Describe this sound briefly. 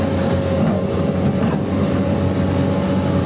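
Electric motors and gearing of a Huina 1594 RC excavator whirring steadily as the boom and bucket move, with a few sharp clicks along the way.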